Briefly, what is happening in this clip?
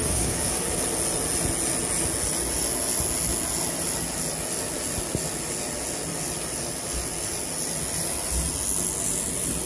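Shimano SLX FH-M678 rear hub freewheeling as the wheel spins, its pawls ticking.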